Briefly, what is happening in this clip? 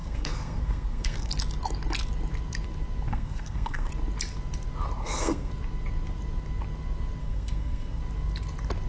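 Close-miked chewing and biting of braised fish pieces, with wet mouth clicks and smacks scattered irregularly.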